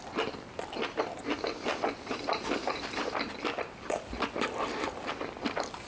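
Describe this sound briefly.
Close-miked chewing and biting of a chicken shawarma wrap, with many short wet mouth clicks throughout.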